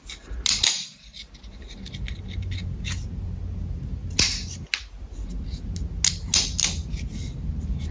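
Demko AD20.5 carbon fiber folding knife being worked open and shut: crisp metallic clicks as the blade snaps into place. There is a pair about half a second in, a single click in the middle and another pair near the end.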